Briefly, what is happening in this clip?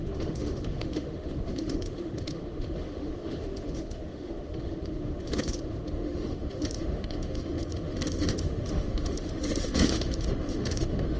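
Bicycle riding over city pavement.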